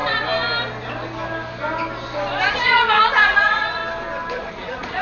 Walking through the site in protest, People and students occupied the Legislature
Binaural recordings